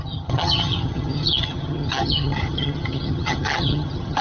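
A few short falling chirps, like a bird's, and several sharp clicks or taps over a low steady hum.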